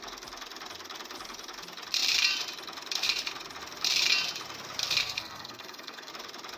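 Loose wheat grains rattling in and out of a small plastic bowl as it is tipped and emptied, in four short rustling bursts about a second apart.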